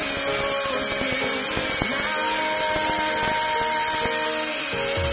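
Hand-held angle grinder running steadily, its disc grinding down the cooling ribs on the metal can of an RC brushless motor.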